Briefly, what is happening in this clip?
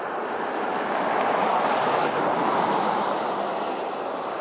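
A gust of wind.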